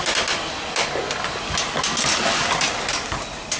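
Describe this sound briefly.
Scattered light clicks and taps from hands handling metal parts on a stationary hit-and-miss engine.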